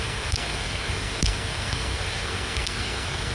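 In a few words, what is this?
phone typing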